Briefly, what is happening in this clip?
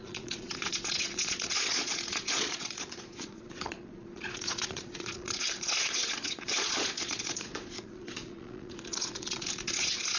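Pokémon trading cards and foil booster-pack wrappers being handled, rustling and crinkling in repeated short bursts over a steady low hum.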